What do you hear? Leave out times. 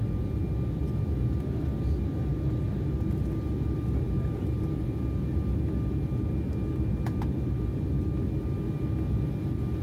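Cabin noise inside an Embraer 175 twin-jet on approach: the steady low rumble of its GE CF34 turbofans and the airflow.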